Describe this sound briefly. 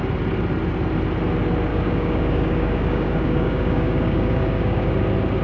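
Mercedes-Benz O 405 N2 city bus running under way.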